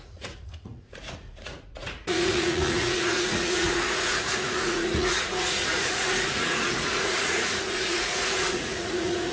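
RIDGID wet/dry shop vacuum switched on about two and a half seconds in, then running steadily with a constant motor whine while it sucks up drywall dust and crumbs along the baseboard.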